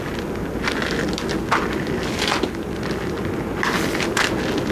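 Footsteps at a walking pace, short knocks about a second apart, with light rustling between them.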